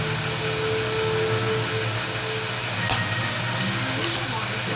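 Near-quiet room with a low hum and a few faint, sharp clicks of trading cards being handled. The sharpest click comes a little before three seconds in.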